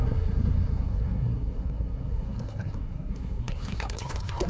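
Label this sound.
vehicle engine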